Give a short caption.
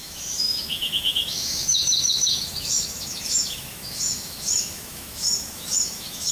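Songbirds singing.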